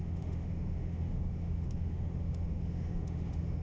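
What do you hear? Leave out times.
Steady engine and road noise heard from inside a Dodge Ram pickup's cab while it cruises on a highway.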